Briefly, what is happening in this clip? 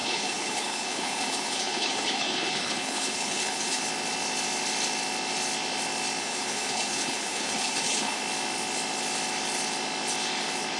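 Pressure washer at about 4,200 PSI firing a 0-degree jet into a pumpkin: a steady high hiss over a steady pitched whine as the jet cuts a hole through the rind.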